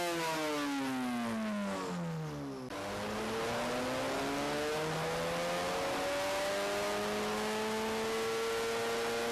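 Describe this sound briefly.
2017 Kawasaki ZX-6R 636's inline-four engine running on a chassis dynamometer.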